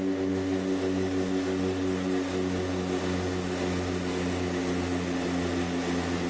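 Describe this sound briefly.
Seaplane's propeller engines droning steadily in flight, heard from inside the cabin.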